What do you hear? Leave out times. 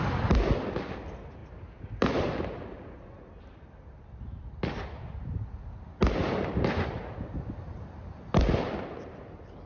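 Pyro Diablo 'Go Hard Or Go Home' 16-shot 200-gram firework cake firing its shots one after another.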